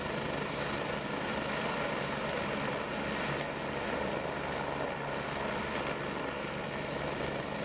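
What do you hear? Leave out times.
Wind buffeting the microphone in gusts.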